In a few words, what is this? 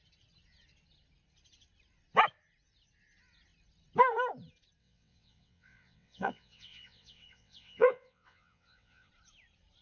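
dog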